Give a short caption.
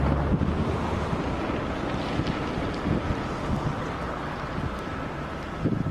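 Wind buffeting the microphone over the rumble of a car driving on a snowy road.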